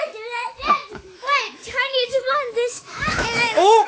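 Young children's high-pitched voices, babbling and calling out with no clear words.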